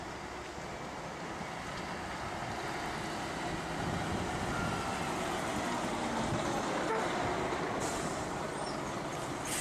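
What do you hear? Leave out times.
Diesel city bus engine passing close and pulling away, getting louder as it goes by.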